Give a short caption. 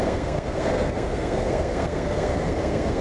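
Steady wind rushing over the helmet-camera microphone at road speed, over the low drone of a Honda Integra's parallel-twin engine and its tyres.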